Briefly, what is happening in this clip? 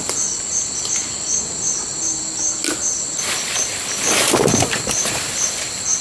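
A steady, high insect chorus of crickets chirring with an even, rapid pulse.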